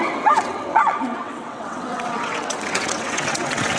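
Dog barking: three short, high-pitched barks in quick succession within the first second or so.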